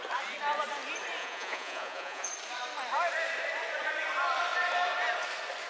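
Floorball game on a wooden gym floor: sneakers squeaking on the court, a few light clicks of sticks and ball, and players calling out, echoing in the hall. The squeaks and calls come thickest in the second half.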